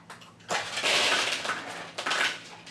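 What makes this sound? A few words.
piñata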